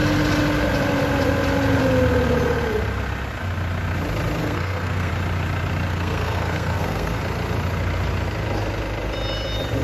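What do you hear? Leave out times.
Forklift engine running.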